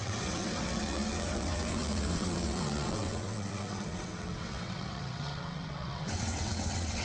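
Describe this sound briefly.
Drag racing cars' engines running and revving.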